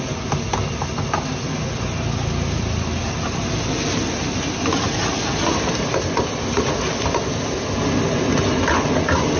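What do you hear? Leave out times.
Food sizzling and frying in oil in a steel wok over a gas burner, stirred with a metal ladle that clicks against the pan now and then.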